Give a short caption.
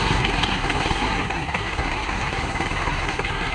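Swaraj 843 XM tractor's three-cylinder diesel engine running steadily under load as it pulls a loaded trolley through deep sand.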